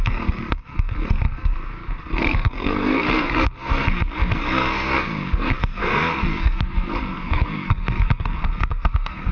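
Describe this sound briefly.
Honda CRF250R motocross bike's 250 cc single-cylinder four-stroke engine, heard from a camera mounted on the bike, revving up and dropping back over and over as the rider accelerates, shifts and rolls off over the track. Short knocks and rattles from the bike over the bumps come through throughout.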